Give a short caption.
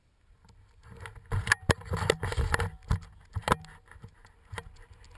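Snowboard riding down a groomed slope: the board's edges scraping and chattering on the snow in irregular surges, with wind rushing over the microphone of a pole-held action camera.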